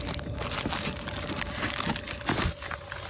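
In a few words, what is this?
handling noise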